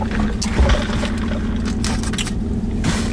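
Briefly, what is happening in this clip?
Sipping a drink from a fountain cup and chewing, with short scattered mouth and handling noises.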